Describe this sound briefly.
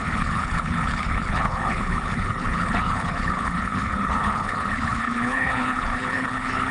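Snowmobile engine running steadily at trail speed, its pitch wavering slightly, with wind rushing over the helmet-mounted camera.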